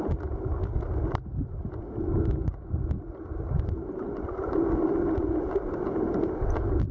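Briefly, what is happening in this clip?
Muffled rush of creek water moving around an underwater camera housing, with some gurgling bubbles.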